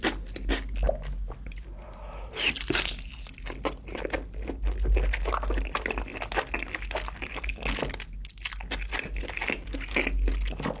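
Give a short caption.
A person biting and chewing a barbecue-glazed grilled chicken leg dipped in cheese sauce, close to the microphone: a dense, uneven run of small mouth clicks and bites.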